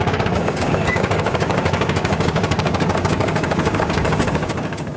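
An engine running with a fast, even knocking beat, which dies away near the end.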